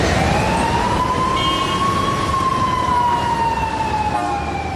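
A siren-like wail: one slow rise in pitch over about two seconds, then a long, slow fall, over a low rumble.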